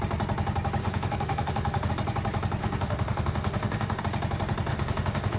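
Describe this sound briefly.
Outrigger fishing boat's engine running steadily at a constant trolling speed, a loud even drone that does not change.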